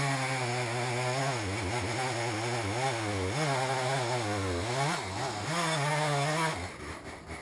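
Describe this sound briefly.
Two-stroke chainsaw cutting into a honey locust trunk, its engine note wavering under load.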